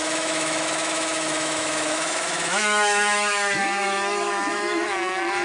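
155cc drag bike engine held at high revs on the start line, then launching about three seconds in: the note steps up and gets louder, with brief dips in pitch as it shifts gears while accelerating away.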